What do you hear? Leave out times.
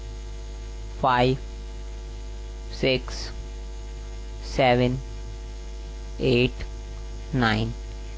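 Steady electrical mains hum on the recording, a low buzz with a ladder of fixed overtones.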